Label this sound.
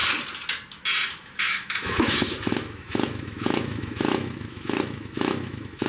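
motorcycle engine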